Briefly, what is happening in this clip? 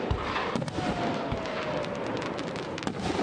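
Aerial fireworks shells launching and bursting, with sharp bangs again and again over continuous crackling.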